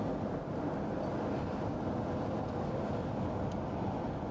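Steady road and wind noise from a moving vehicle.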